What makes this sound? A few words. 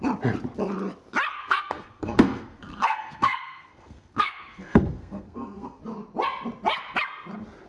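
dog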